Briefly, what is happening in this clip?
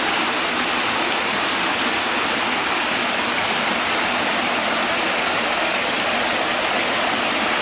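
Shallow river water rushing and splashing over a small cascade of layered rock ledges, a steady, unbroken rush.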